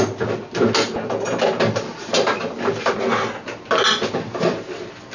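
Clicks, knocks and rattles of a screwdriver on casing screws and the boiler's front panel being handled and pulled down, with a louder clack about three and a half seconds in.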